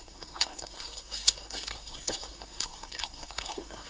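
A man chewing a mouthful of rice and buffalo innards curry close to the microphone, with many short, wet clicks from lips and tongue.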